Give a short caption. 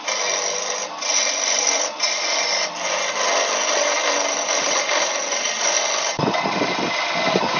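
Turning gouge cutting into a wood blank spinning on a wood lathe: a steady scraping, shaving sound as the tool peels off chips.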